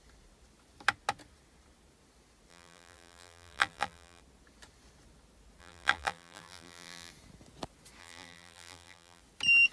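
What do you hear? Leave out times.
Buttons being pressed on a car's home-made climate control and boost controller panel.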